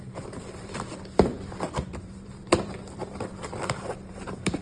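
Cardboard shipping box being turned and handled on a wooden tabletop: scattered light knocks and scrapes, the two loudest about a second and a half and nearly three seconds in.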